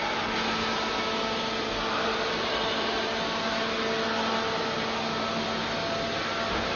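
Steady mechanical hum and hiss with a few faint held tones, unchanging throughout.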